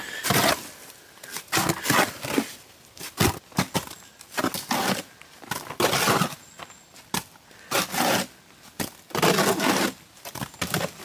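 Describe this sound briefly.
Lime mortar being mixed by hand in a steel wheelbarrow.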